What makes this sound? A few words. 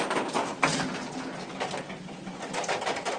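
slot machine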